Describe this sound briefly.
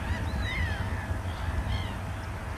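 A flock of birds calling faintly.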